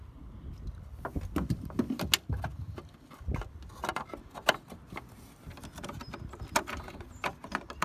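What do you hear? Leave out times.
A screwdriver and knife blade clicking and scraping against the plastic license plate light housing as it is pried out of a BMW 335i's trunk lid.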